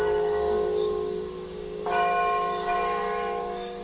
alto, field path, sunday church bells